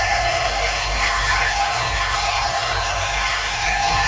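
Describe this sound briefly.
Electric hair clippers running with a steady buzz. The cutting hiss swells and fades a little as they pass over the head, touching up uneven spots in a fresh buzz cut.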